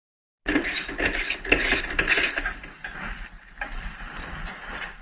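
Silent at first, then a socket ratchet clicking in quick even strokes, about four a second, as a bolt is turned out. After about two seconds it gives way to quieter, scattered clicks of tool handling.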